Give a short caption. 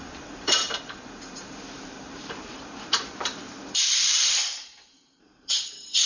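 Pneumatic shoe sole press working.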